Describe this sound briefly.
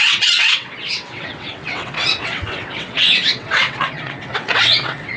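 Parakeets squawking over and over.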